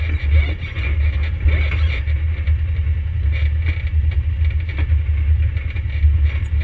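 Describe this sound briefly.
An ATV engine running steadily, with a constant low drone.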